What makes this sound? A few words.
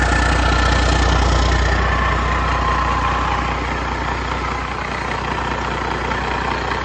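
diesel engine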